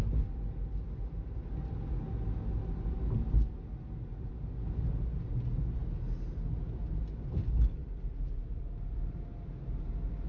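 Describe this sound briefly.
Car road and tyre noise heard from inside the cabin while driving: a steady low rumble with a faint hum, broken by a few short thumps.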